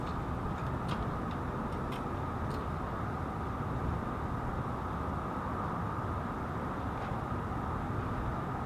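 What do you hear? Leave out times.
Steady rumble of an idling emergency-vehicle engine.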